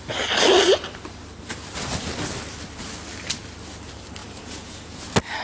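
A man weeping into a handkerchief: a breathy, sniffling sob about half a second in, then fainter sniffles, and a sharp click near the end.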